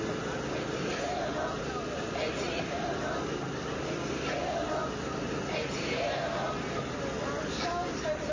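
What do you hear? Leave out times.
A steady motor or engine running throughout, under indistinct voices in the background.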